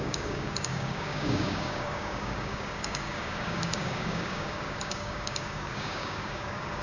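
Computer mouse clicking about seven times at irregular intervals. Several clicks come as quick close pairs, over a low steady background hum.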